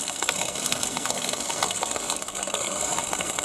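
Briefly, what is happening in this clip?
Flux-cored wire-feed welding arc burning steadily: a continuous, dense sizzling crackle, strongest in the high range.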